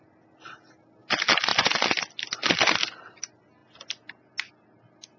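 Plastic snack wrappers crinkling in two loud bursts, followed by several light clicks and taps.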